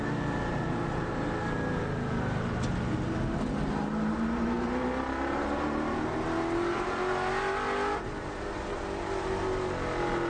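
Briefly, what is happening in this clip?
Touring race car's engine heard from inside the car at racing speed, its pitch rising under acceleration and falling on braking through the corners.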